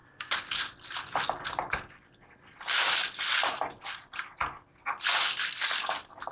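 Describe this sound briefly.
Kitchen food-preparation sounds.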